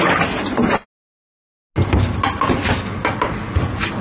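Liquid pouring from a plastic jug into a steamer's metal dish, cut off suddenly by about a second of dead silence. Then scattered sharp plastic clicks and knocks of the steamer units being handled.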